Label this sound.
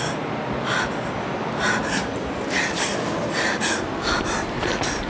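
breathing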